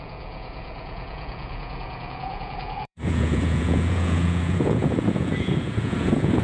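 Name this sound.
vehicle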